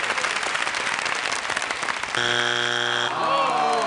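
Family Feud contestants clapping, then about two and a half seconds in the show's strike buzzer sounds once for just under a second: the answer is not on the board. Voices react right after it.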